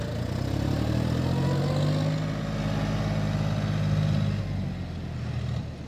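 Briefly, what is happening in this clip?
Tractor engine running, its pitch rising and falling back in repeated swells as the throttle is opened and eased off several times.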